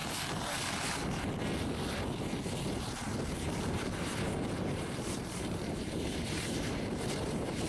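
Radio-controlled scale LongRanger model helicopter running steadily, with its engine and rotor droning as it flies low and comes in to land on grass.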